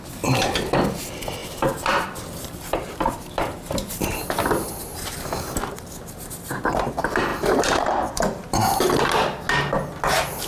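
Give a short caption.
Metal parts and hand tools knocking, clinking and scraping against a motorcycle's rear frame as a stuck part is worked loose.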